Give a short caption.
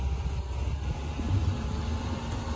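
Case 721G wheel loader's diesel engine running steadily at close range as the machine works with a snow pusher and drives past.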